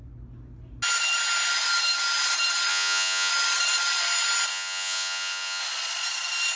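A faint low hum, then the wood router on a CNC machine starts abruptly about a second in. It runs at high speed with a steady whine as its bit cuts into wood, and dips a little in level partway through.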